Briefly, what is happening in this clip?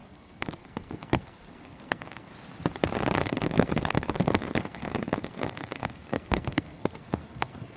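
Steady rain falling, with many sharp, close drop hits.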